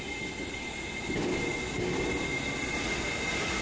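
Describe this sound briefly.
E491 series East i-E three-car electric inspection train pulling away: its wheels click over rail joints in six pairs, one pair per bogie, coming closer together as it gathers speed, under a whine that rises in pitch.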